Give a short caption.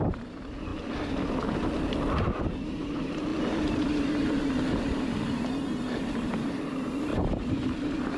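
Ibis Ripley mountain bike riding fast down dirt singletrack: wind buffeting the microphone over the rumble of knobby tyres on dirt, with a steady hum that wavers with speed.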